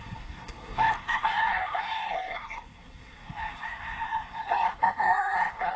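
Game roosters crowing. One long crow comes about half a second in, and another near the end with other crows overlapping it.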